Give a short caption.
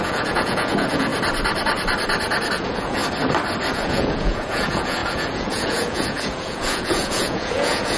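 Graphite pencil rubbing and scratching across drawing paper in quick, broad shading strokes. It is a continuous rough scraping that swells and eases with each stroke.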